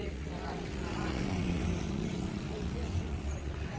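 A motor vehicle passing on the road, its engine hum steady and building to its loudest in the middle before easing, with boys' voices chattering under it.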